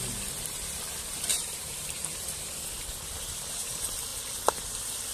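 Curry boiling in a steaming pot over a wood fire, just after yogurt has been added: a steady bubbling hiss. A few sharp clicks stand out, the loudest about four and a half seconds in.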